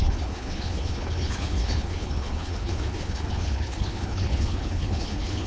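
Steady low rumble of room background noise with faint, scattered high bird chirps.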